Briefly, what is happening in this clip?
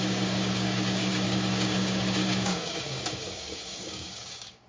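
Metal lathe running at a steady speed, its motor and gearing giving a steady hum.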